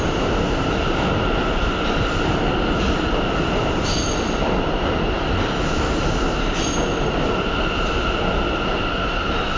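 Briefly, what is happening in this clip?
An eight-car train of R179 subway cars running along the platform track: a steady rumble of wheels on rail with a high, continuous wheel squeal.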